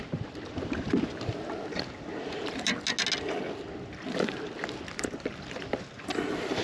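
Water splashing and lapping around a small fishing boat while a walleye is landed, with a few sharp clicks and knocks from tackle and boat gear.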